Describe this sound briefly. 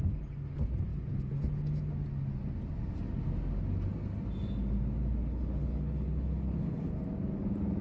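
A car driving on a city street: steady low engine and road rumble, its low hum shifting now and then.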